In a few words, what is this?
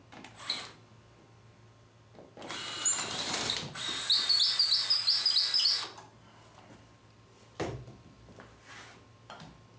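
drill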